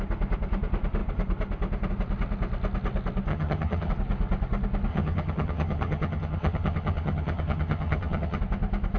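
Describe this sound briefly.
Steam traction engine running under load as it pulls a plow, with a fast, steady clattering beat.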